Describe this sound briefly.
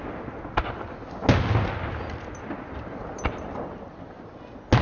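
Aerial firework shells bursting one after another in a star mine.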